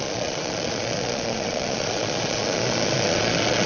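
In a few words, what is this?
SUV engine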